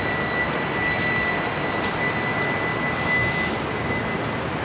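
Fire station's motorised sectional bay doors rolling down: a steady mechanical running noise with a high whine that fades out near the end.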